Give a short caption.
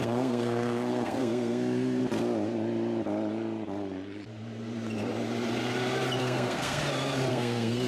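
Ford Fiesta R5 rally car's turbocharged 1.6-litre four-cylinder engine driven hard through corners, its revs falling and climbing again and again as it brakes, shifts down and accelerates away. It is heard in several short passes that cut one into the next.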